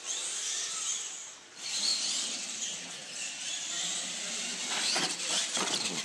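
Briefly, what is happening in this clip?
Radio-controlled monster trucks' motors whining as they race, the pitch rising and falling with the throttle.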